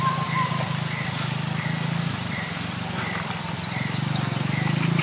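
Small birds chirping, with short rising notes and a brief call repeated about twice a second, over a steady low hum.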